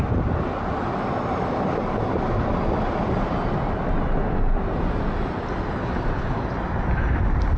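Steady road-vehicle noise: a dense, even rumble with no voices.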